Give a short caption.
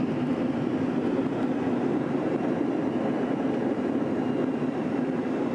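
Cabin noise of a McDonnell Douglas MD-80 landing: the steady rush of its rear-mounted jet engines and airflow.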